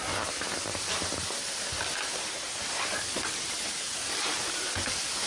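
A steady hiss with scattered light clicks and taps.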